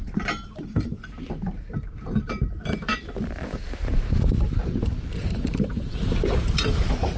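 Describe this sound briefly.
Anchor chain and a folding grapnel anchor clinking and rattling as they are hauled aboard and piled into the bow's anchor well.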